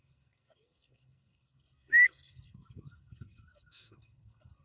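Grey francolin (dakhni teetar) giving two short, sharp calls about two seconds apart, the second higher-pitched than the first.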